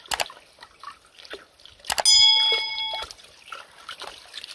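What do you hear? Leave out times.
Gravel being washed in a metal mesh sieve shaken through a bucket of water: water sloshing and trickling, with scattered knocks and clinks of stones and metal.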